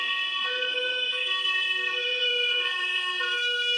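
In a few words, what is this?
ambulance siren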